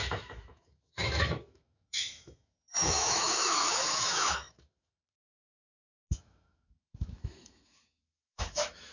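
Power drill running in one burst of just under two seconds, a little over two and a half seconds in, among several short knocks and clatters of tools and materials being handled.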